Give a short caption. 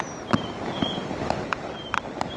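Consumer fireworks going off: a steady stream of sharp pops and bangs, near and far.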